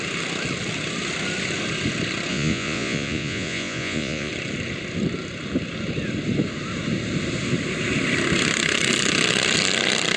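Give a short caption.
Several racing go-kart engines running at speed.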